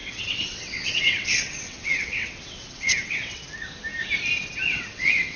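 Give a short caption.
Several songbirds singing together in woodland: many short chirps, trills and quick whistled sweeps overlapping throughout, heard through a trail camera's microphone over a faint hiss.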